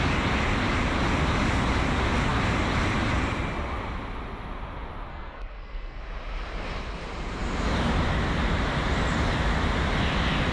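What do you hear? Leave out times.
N700-series Tokaido Shinkansen trains passing straight through the station at high speed.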